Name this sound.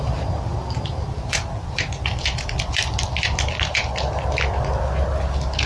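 pruning shears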